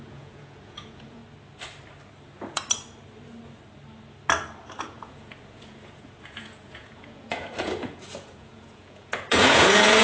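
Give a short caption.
Irregular clinks and knocks of crushed ice being added to a plastic blender jar holding a chocolate Oreo milkshake.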